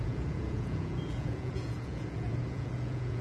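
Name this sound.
mechanical rumble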